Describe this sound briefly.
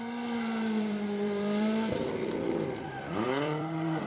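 A Subaru drift car's engine revving up and down again and again as it slides through the turns, with tyre squeal over it.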